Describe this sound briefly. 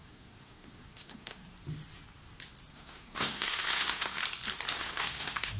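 Paper die-cuts and embellishments being handled and sorted: soft rustles and small clicks.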